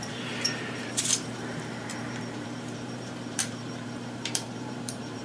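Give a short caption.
Scattered light clicks and taps of small tools and plastic parts being handled on an opened portable radio, over a faint steady hum.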